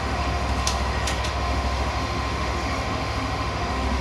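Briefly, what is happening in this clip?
Bandsaw sawmill's engine running steadily at idle, with a few sharp metal clanks.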